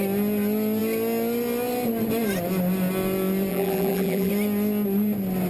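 Honda Civic Type-R rally car's 2.0-litre four-cylinder engine, heard from inside the cabin, pulling hard at speed. Its revs climb slowly for almost three seconds, drop sharply about two seconds in, then hold steady.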